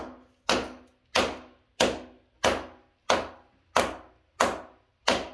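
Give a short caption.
Small sledgehammer (club hammer) striking a painted wall again and again, chipping its surface.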